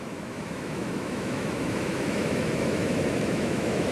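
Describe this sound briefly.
Ocean surf breaking and washing up a sandy beach.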